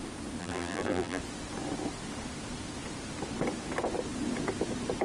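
Wind rumbling on the microphone, with a few sharp knocks and clicks of the camera being handled and moved.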